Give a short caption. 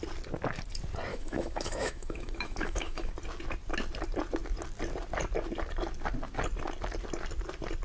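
Close-miked chewing and biting of glazed sweets in brown sugar syrup, with many short wet clicks and mouth smacks throughout.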